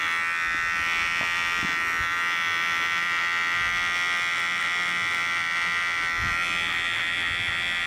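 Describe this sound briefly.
Electric hair clipper buzzing steadily as it fades the hair at the sides of a head down toward the skin.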